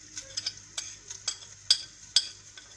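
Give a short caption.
A metal spoon clinking and scraping against a ceramic plate and the rim of a stainless steel pot as spices are pushed off into the sauce: a run of quick taps.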